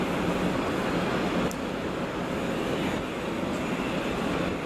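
Airbus A350-900's Rolls-Royce Trent XWB jet engines running at low taxi thrust as the airliner rolls past, a steady rumble.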